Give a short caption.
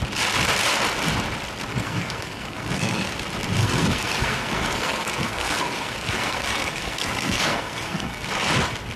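Heavy rain pelting a car's roof and windows, heard from inside the stationary car.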